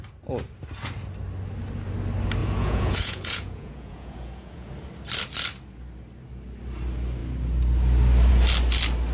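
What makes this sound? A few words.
electric screwdriver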